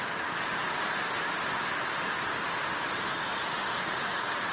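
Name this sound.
rain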